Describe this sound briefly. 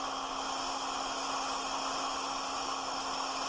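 Magnetic drill press motor running steadily as a Walter HSS split-point twist bit cuts dry, without lubricant, into a hardened SAE 4140 steel hammer head. The bit is under load and throwing off curled steel chips.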